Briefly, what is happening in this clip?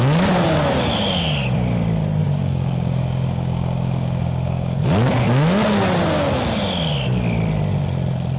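Porsche 911 Turbo S twin-turbo 3.8 flat-six idling and being revved several times, each rev rising and falling back to idle, with a falling high whistle after the revs.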